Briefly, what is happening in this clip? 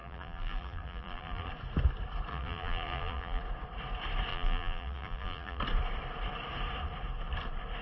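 Wind buffeting the microphone over choppy sea water, with waves slapping and splashing and a steady low rumble.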